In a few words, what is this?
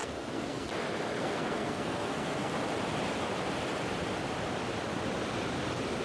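ocean surf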